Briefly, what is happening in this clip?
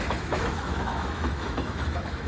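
Freight train's covered hopper cars rolling past close by, steel wheels clicking over the rail joints under a steady rumble.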